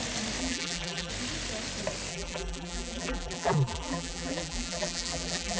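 Butter and flour sizzling in a nonstick pan while a wooden spatula stirs and scrapes through them, with light ticks of the spatula against the pan: the start of a roux for a cream sauce. A brief falling tone sounds about three and a half seconds in.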